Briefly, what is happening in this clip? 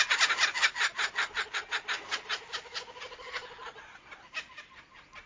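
A family of laughing kookaburras calling together in their laughing chorus.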